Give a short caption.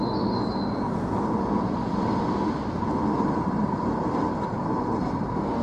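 Great Western 6400-class pannier tank steam locomotive moving slowly off shed, heard at a distance as a steady, continuous noise. A few short high chirps sound over it.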